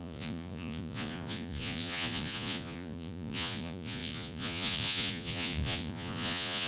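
Plastic bag crinkling and rustling as it is handled, in irregular crackles that grow louder in the second half.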